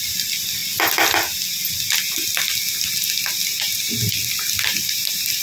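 Oil sizzling steadily around boiled potato pieces and cumin in a kadhai, with a metal spatula clicking and knocking against the pan, loudest in a short cluster about a second in.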